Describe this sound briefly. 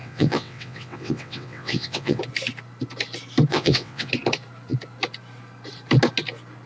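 Typing on a computer keyboard: faint, irregular runs of key clicks with short pauses, over a low steady hum.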